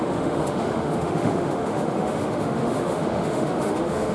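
Steady hubbub of a crowd filling a large exhibition hall, indistinct voices blending into a constant murmur, with a few faint light ticks.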